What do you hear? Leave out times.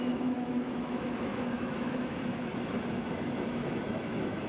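A 2TE25KM twin-section diesel locomotive approaching and running past with a train of enclosed car-carrier wagons.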